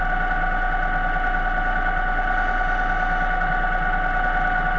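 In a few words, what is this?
motor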